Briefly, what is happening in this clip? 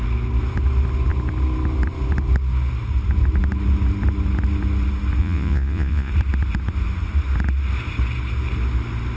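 Honda Civic Type R EK9's 1.6-litre B16B four-cylinder VTEC engine running as the car is driven downhill. Its pitch rises and falls with the revs over a heavy low rumble of wind and road noise.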